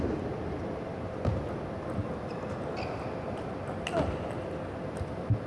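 A few scattered knocks and thumps between table tennis points, the loudest just after the start and near the end, over a steady faint hum; no rally of ball hits. An umpire's voice calls the score about halfway through.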